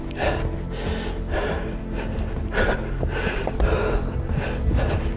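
A person's heavy breathing: irregular, audible breaths about a second apart from the effort of a steep mountain scramble, with one sharp click about three and a half seconds in.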